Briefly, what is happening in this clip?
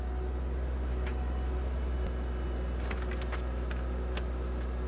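Skid-steer engine running steadily under load, powering the Split-Fire 4206 cross-mount hydraulic splitter as its wedge is pushed through a large log round.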